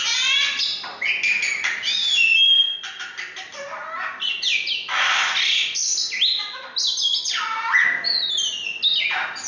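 Caged pet birds calling: a fast, varied string of whistles, chirps, falling sweeps and clicks, with a harsh squawk about halfway.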